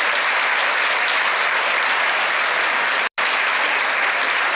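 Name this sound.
audience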